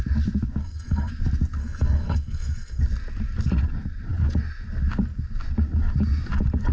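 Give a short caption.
Footsteps and gear rustle of a person walking over dry leaves and concrete, under a steady wind rumble on the microphone.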